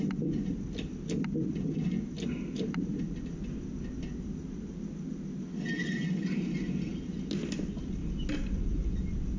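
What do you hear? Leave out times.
Hydraulic bottle jack in a shop press being pumped by hand.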